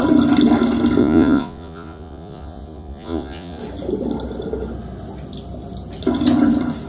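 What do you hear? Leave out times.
Water splashing at a bathroom sink as wet hands rinse shaving lather off the face between razor passes. The splashing comes in several bursts.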